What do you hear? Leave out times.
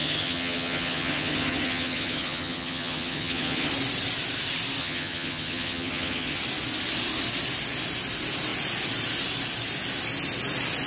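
Compressed-air paint spray gun hissing as it sprays paint onto a boat hull.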